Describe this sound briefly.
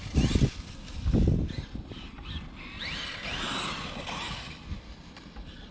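Traxxas Wide Maxx electric RC monster truck driving over grass, its motor and drivetrain whine rising and falling as the throttle is worked. A few heavy thumps as it bumps and lands.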